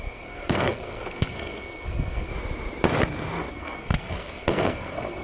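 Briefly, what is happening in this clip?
Fireworks bursting in the air: a series of sharp bangs, about eight, irregularly spaced, some close together in pairs.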